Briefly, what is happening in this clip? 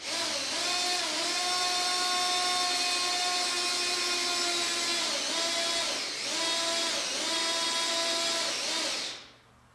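Handheld power drill driving the bolts of a boring and facing attachment. It gives three short bursts of the trigger.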